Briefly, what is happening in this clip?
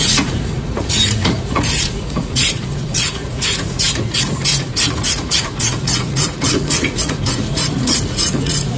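A 15 mm ratcheting wrench clicking as it turns out the rear brake caliper bracket bolts.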